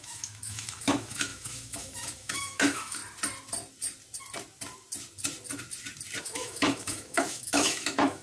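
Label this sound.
spoon in pan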